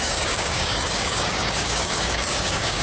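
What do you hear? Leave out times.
Steady rushing hiss of heavy rain and floodwater pouring along a street.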